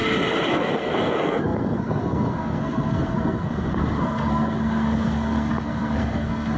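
Engine of a small river ferry running steadily as it pulls away across the water, with wind on the microphone; the sound cuts off suddenly near the end.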